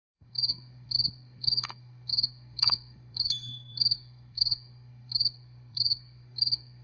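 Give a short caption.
A cricket chirping.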